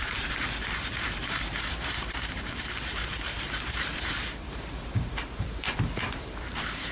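Foam ink-blending pad rubbed over paper in quick small strokes, a faint soft scratchy hiss. It pauses about four seconds in, with a few light taps, and the rubbing starts again near the end.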